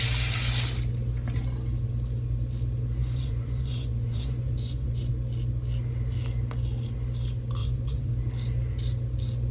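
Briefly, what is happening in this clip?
Executive Shaving Co. Outlaw stainless steel double-edge safety razor scraping through lathered stubble on an across-the-grain pass.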